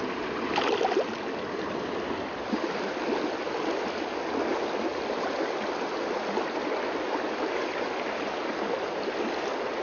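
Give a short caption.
Shallow creek water flowing and rippling over rocks in a steady rush.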